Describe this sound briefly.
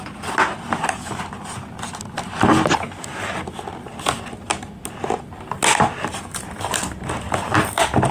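Plastic toy packaging crinkling and clicking as hands work a toy train out of its box tray, in irregular rustles and clicks.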